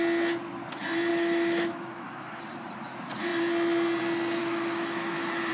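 A steady, mid-pitched electric whine from the forklift, in three spells: briefly at the start, again about half a second in, then from about three seconds in onward. It comes as the forklift is tried and won't start.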